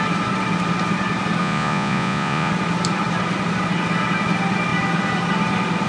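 A passenger ferry's engine running steadily at slow no-wake speed: a deep, even drone with a thin steady whine above it.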